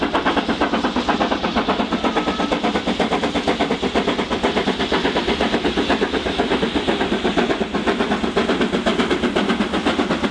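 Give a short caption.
Two-cylinder BR Britannia Class 4-6-2 steam locomotive No. 70000 working hard up a 1 in 60 gradient with a heavy train: a loud, rapid, unbroken exhaust beat from the chimney, the sound of a locomotive struggling with its load.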